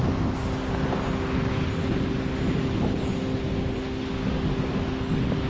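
Wind buffeting the camera microphone, a rough, gusty rumble, with a steady low hum underneath.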